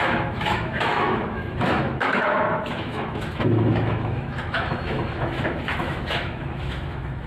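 Steel plastering blades scraping and tapping on a plaster-of-Paris ceiling as wet plaster is spread and smoothed, in irregular scraping strokes with sharper knocks and one duller thud about three and a half seconds in.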